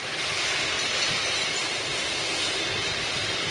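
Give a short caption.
Freight train wagons rolling past on the rails: a continuous loud rumble of steel wheels on track.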